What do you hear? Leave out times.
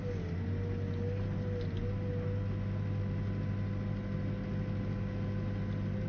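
New Holland backhoe's diesel engine running steadily as the bucket digs a footing trench, heard from inside the cab.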